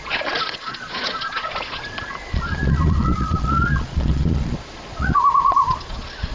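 A bird calling repeatedly: several gliding calls, then short wavering, trilled calls of under a second each, twice near the end, over a low rumble of wind or water.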